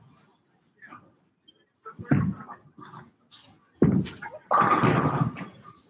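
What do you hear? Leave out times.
Bowling balls rolling down lanes and pins crashing, several times in quick succession, mixed with excited voices and yelps.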